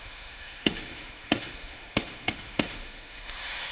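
Five sharp, echoing bangs in the two-slow, three-quick beat of the familiar arena clap, over the steady din of a hockey crowd, which swells slightly near the end.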